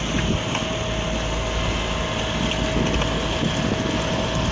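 Boat engine running steadily beneath the deck, a low rumble with a faint steady whine over it.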